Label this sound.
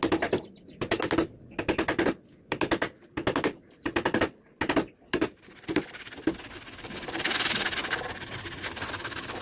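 wood chisel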